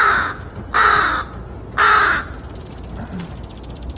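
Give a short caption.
American crow cawing.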